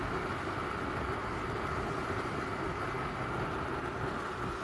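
Motorcycle cruising at steady highway speed: engine drone mixed with wind rushing and buffeting over the rider's microphone, even throughout.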